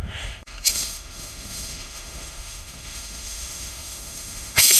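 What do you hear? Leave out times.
Consumer aerial fireworks going off.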